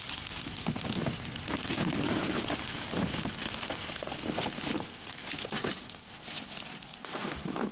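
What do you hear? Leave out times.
Small fire of birch bark and kindling crackling.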